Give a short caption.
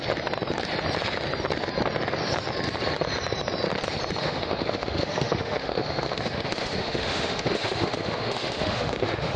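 Dense New Year's Eve fireworks: many rockets and firecrackers going off at once in a continuous crackling barrage.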